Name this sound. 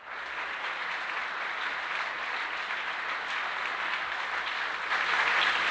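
applause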